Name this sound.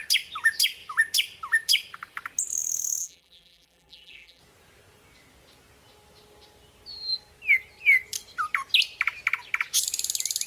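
bird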